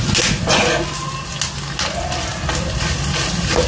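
Spices and curry leaves sizzling softly in hot oil in a small pan, while a steel spoon stirs them, scraping and knocking sharply against the pan several times.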